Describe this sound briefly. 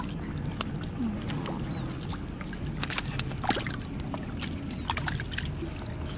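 Shallow muddy water sloshing and splashing as people wade barefoot and feel for fish by hand, with many short, sharp splashes and slaps scattered throughout.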